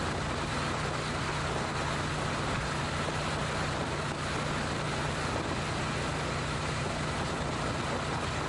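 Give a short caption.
Honda CTX700N's parallel-twin engine running at a steady highway cruise of about 65 mph, a constant low drone under steady wind rush and road noise.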